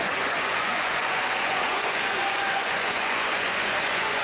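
Large crowd applauding steadily, with a few voices calling out over the clapping.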